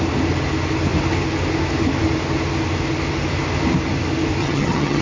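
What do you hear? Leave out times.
Diesel locomotive heard from inside its cab running at speed: a steady engine drone with the rumble of wheels on rail.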